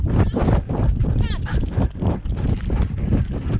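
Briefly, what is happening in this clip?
Husky's paws thudding on packed dirt in a quick steady rhythm as she trots and runs, heard through a camera harness on her back with fur and strap rubbing on the mount.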